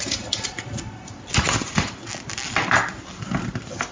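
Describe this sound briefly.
Handling noises: scattered light clicks and knocks as plastic vegetable-chopper parts are moved about on a countertop.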